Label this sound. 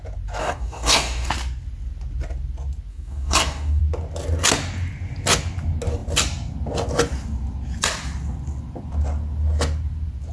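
putty knife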